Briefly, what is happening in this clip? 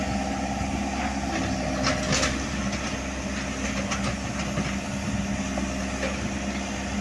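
Hyundai R80-7 mini excavator's diesel engine running steadily while it digs and swings, with its note swelling now and then under hydraulic load.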